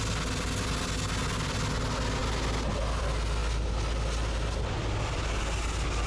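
High-pressure water jet from a deck hose hissing steadily as it blasts marine growth off a wooden lobster trap. Beneath it runs the low, steady drone of the boat's engine.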